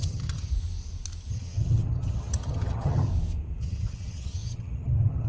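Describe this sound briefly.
Aerosol spray paint can hissing in bursts with short pauses as a wall is filled in, with a few light clicks. Under it runs a heavy, uneven low rumble of wind on the microphone.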